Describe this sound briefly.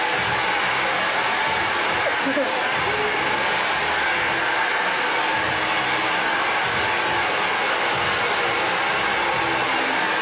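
Handheld hair dryer blowing steadily while hair is brush-styled.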